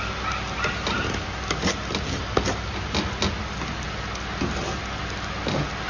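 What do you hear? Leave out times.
Wooden spatula stirring a thick simmering sauce in a skillet.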